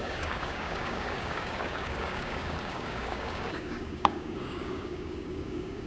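Water simmering in a pot under a glass lid, steaming thin wood strips for bending. The bubbling and steam hiss grow louder as the lid is lifted. About four seconds in there is a single short, sharp click.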